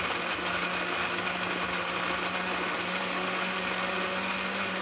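Kitchen blender running steadily at one speed, blending chopped eggplant with orange juice, its motor holding a constant hum.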